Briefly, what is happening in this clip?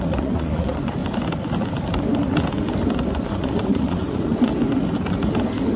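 Steady rushing noise of a bicycle in motion, with wind on the microphone and tyres rolling on the pavement, dotted with faint light clicks.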